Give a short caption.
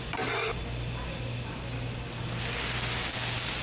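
Beaten egg mixture sizzling on a hot oiled electric griddle.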